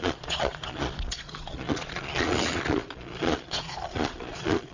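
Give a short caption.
Coloured shaved and crushed ice being bitten and chewed close to a clip-on microphone: a dense, continuous run of quick, irregular crunches.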